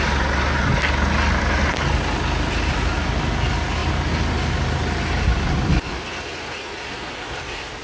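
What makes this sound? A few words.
forklift engine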